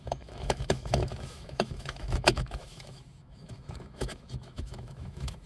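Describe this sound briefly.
Hard plastic clicking and rubbing as a snap-on dash-camera cover is worked into place over a rear-view mirror mount.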